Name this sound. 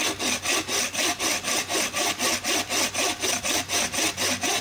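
saw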